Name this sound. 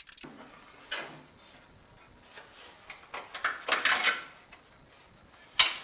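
air drill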